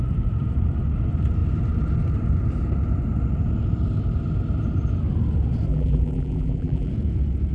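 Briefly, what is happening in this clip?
Airbus A350-900 cabin noise in cruise: a steady, deep rush of airflow and Rolls-Royce Trent XWB engines heard from inside the cabin.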